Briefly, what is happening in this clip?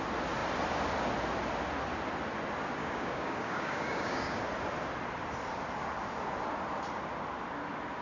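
Steady rushing background noise across an open-air station platform, like distant traffic.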